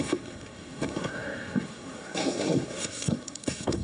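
Spring clamps being handled and fitted onto a wooden target board: scattered light clicks, knocks and rustles, with a sharp click near the end.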